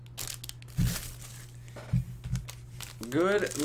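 Trading-card packaging and cards being handled: plastic crinkling and rustling with a few soft knocks about one and two seconds in. A man's voice starts near the end.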